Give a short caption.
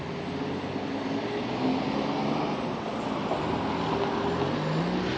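Cars passing on a town street.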